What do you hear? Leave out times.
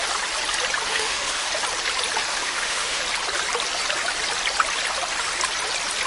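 Small woodland stream trickling and splashing in thin falls over rocks: a steady rushing babble with small irregular splashes.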